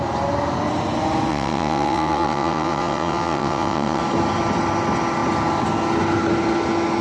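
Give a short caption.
A motor running steadily with a constant hum.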